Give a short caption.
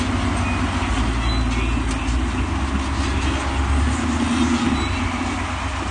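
Engine of an off-road vehicle crawling over rocks at low revs, a steady low running sound that slowly fades.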